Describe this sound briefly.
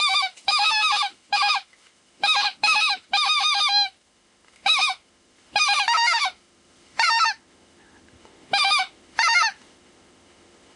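Handheld goose calls blown to lure geese, sounding quick strings of honks and clucks with short pauses.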